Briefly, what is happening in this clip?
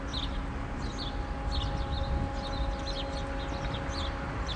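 Small birds chirping busily over the steady hum and low rumble of a Siemens Desiro diesel multiple unit approaching slowly.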